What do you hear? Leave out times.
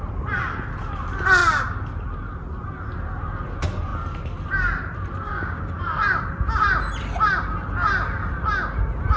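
Malayan tapir calling: a long run of short, high squeaky cries, each falling in pitch.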